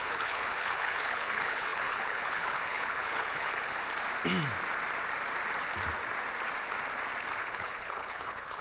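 Audience applauding steadily, fading out near the end, with one short falling sound about halfway through that stands out as the loudest moment.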